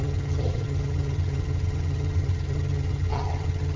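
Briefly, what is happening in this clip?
Steady low electrical hum in the webcam's recording.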